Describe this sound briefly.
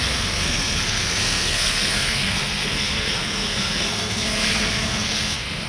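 Heavy rain falling on a waterlogged road.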